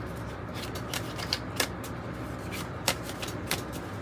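A tarot deck being shuffled by hand: quiet, scattered flicks and taps of cards against each other, with a couple of sharper snaps about two and three seconds in.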